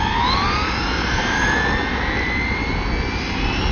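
Traxxas XO-1 electric RC car's brushless motor whining at full throttle, the pitch climbing steadily as the car accelerates away on a top-speed run and levelling off near the end.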